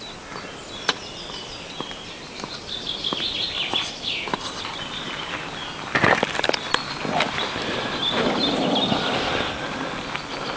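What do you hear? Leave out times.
Birds singing and calling, with a few sharp clinks of a spoon against a metal cook pot while pasta is stirred on a meths stove.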